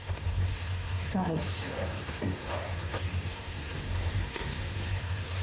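Oil sizzling steadily in a wok of sautéing onions, garlic and ginger as julienned carrot strips are dropped in, with a low hum underneath and a single sharp click about four and a half seconds in.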